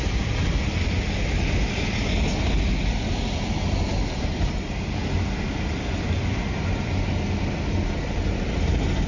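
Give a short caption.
Steady engine and road rumble of a moving ambulance, heard from inside its cabin, with the noise of passing city traffic.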